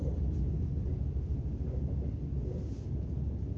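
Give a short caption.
Running noise inside an ES2G Lastochka electric train in motion: a steady low rumble of wheels on rails.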